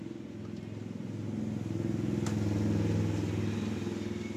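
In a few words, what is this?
vehicle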